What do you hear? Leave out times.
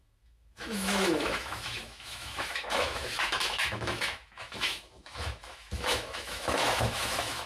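Scissors cutting through glossy gift-wrapping paper, with the paper rustling and crinkling as it is cut, lifted and handled.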